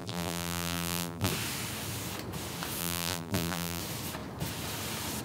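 Cloth rag wiping excess wood stain off a veneered table leaf: a faint rubbing hiss in repeated strokes, breaking off briefly between them, with a few light taps.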